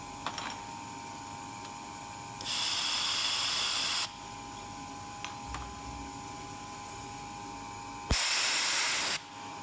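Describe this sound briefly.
YX-AW60 ionized-air bottle washer blowing filtered air into glass perfume bottles set upside down on its nozzles.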